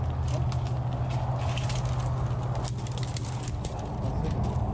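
Twigs and dry brush crackling and snapping underfoot as people push through a thicket, in many short irregular clicks, over a steady low hum.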